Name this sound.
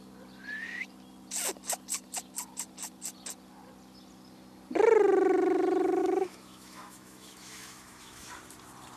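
animal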